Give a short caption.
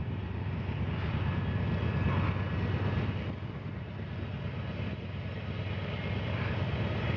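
Canadian Pacific diesel-electric freight locomotives working hard as an eastbound train climbs the grade.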